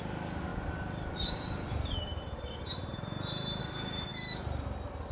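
Motorcycle ride: a steady low engine and road rumble, with several short high whistling squeals over it; the longest and loudest comes about four seconds in and lasts about a second.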